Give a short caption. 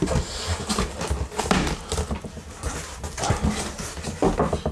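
Large cardboard shipping box being opened by hand: flaps pulled open, with irregular scraping and rustling of cardboard and a few sharp knocks.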